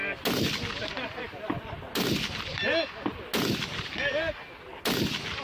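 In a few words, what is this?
rifle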